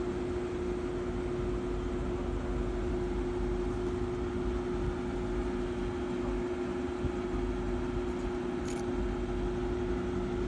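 Steady hum of an idling car engine with a constant drone and no change in speed. A faint click comes about eight and a half seconds in and a sharper tick near the end.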